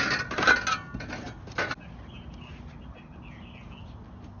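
Metal tools and scrap pieces clattering and rattling as a hand rummages through them in a cardboard box, ending with a sharp clank just before two seconds in. After that, faint bird chirping.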